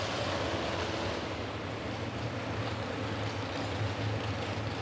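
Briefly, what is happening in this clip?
Modified pulling tractor's engine idling loudly and steadily, over the hum of an indoor arena.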